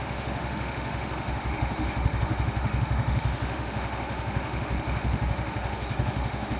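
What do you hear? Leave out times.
Power rice thresher running steadily, its small engine and threshing drum going under load as rice stalks are fed in. The sound swells briefly a few times.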